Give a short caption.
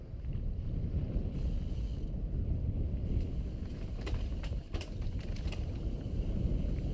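Wind buffeting the camera microphone and the tyres rumbling as a mountain bike rolls fast down a dirt singletrack.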